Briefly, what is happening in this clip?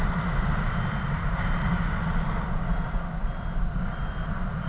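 Steady low wind rush on the microphone from the airflow in flight.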